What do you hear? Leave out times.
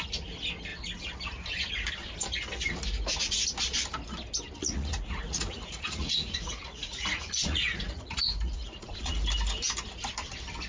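Zebra dove chick fluttering its wings in a cupped hand.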